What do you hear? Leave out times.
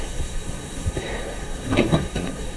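A woman whispering softly in a few short phrases.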